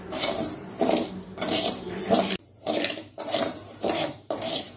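Perforated steel ladle stirring raw rice and moong dal as they dry-roast in an aluminium kadai, in repeated strokes: the grains rustle and the metal scrapes against the pan.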